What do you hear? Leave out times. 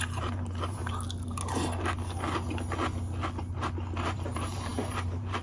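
A person chewing a mouthful of crunchy Apple Pie Toast Crunch cereal in milk, with irregular crunching throughout.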